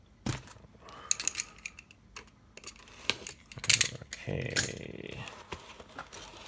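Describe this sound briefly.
Hands opening a sealed cardboard box: irregular tearing, crinkling and scraping of the cardboard and its packaging, with scattered sharp taps and clicks.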